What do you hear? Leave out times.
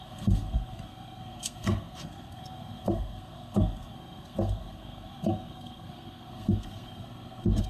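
Chef's knife chopping cooked chicken breast on a plastic cutting board.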